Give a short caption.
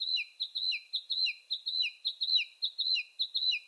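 A songbird singing: two short calls.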